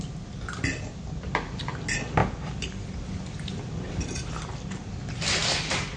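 Metal fork clicking and scraping against a plate while scooping up rice: several short separate clicks, then a longer scraping noise near the end.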